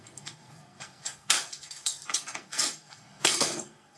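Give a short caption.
A quick run of sharp clicks and light knocks: hard plastic and metal parts of a laptop's screen assembly being handled.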